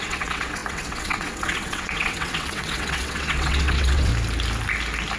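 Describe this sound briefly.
Batter-coated banana fritters deep-frying in hot oil in a wok: a steady crackling sizzle with many small pops.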